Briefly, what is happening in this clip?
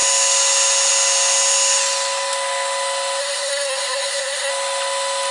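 Metal lathe running while a drill fed from the tailstock cuts into the old stub shaft held in the chuck: a steady machine whine with scraping cutting noise.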